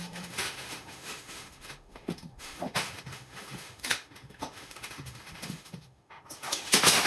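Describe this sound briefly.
Plastic toys and toy cars knocking and clattering irregularly on a tile floor and tabletop as small children handle them.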